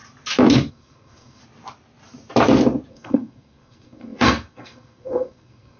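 Three solid knocks about two seconds apart, with a few fainter taps between: a hand patting and pressing glued-on hair pieces down against a stretched craft canvas.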